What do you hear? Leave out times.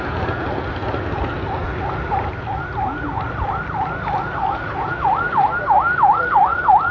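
Emergency vehicle siren in a fast yelp.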